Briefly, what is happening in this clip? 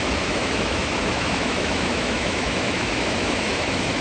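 Mountain stream rushing over rocks and pebbles.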